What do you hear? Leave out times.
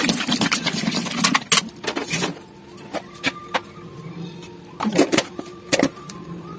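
Metal clinks and clatter from handling a metal cooking vessel of raw chicken.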